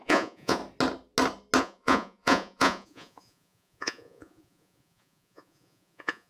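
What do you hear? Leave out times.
Wheel weight hammer tapping a clip-on balance weight onto the rim flange of a steel car wheel.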